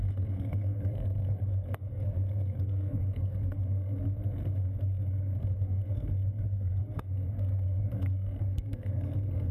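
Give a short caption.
Riding noise from a moving bicycle picked up by a seat-post-mounted camera: a steady, loud low rumble of wind and road vibration.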